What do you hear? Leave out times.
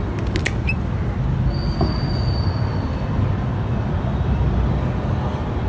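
Pruning shears snipping through an okra pod's stem.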